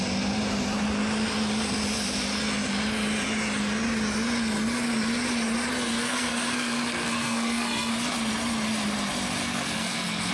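Turbo diesel pickup truck at full throttle pulling a weight sled, its engine held at a loud, steady high pitch that wavers slightly. Near the end the pitch rises briefly, then the sound cuts off suddenly.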